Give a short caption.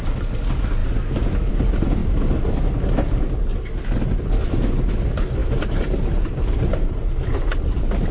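Inside the cab of a 2013 Suzuki Jimny, its 1328 cc inline-four engine runs steadily as it drives a rough, rutted dirt track. Scattered knocks and rattles come from the body and suspension over the bumps.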